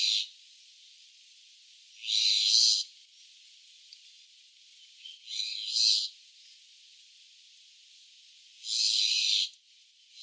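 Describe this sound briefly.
Jungle myna calling.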